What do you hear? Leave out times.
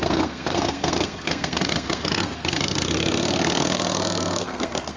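Custom chopper motorcycle engine running and being ridden off, its exhaust pulsing fast and unevenly.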